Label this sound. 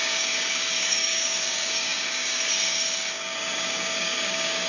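pipe notcher grinder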